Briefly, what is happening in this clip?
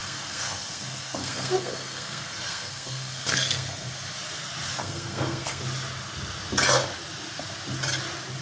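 Chopped vegetables sizzling in a metal kadhai as a steel spatula stir-fries them, scraping and clicking against the pan at irregular intervals over a steady hiss.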